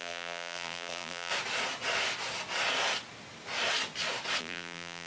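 Oil-paint brush rubbing paint onto canvas in a run of short strokes, each under a second long, which stop about a second before the end.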